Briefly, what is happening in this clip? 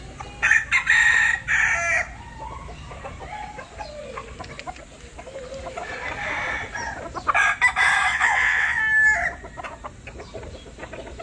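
Hatch gamefowl roosters crowing repeatedly.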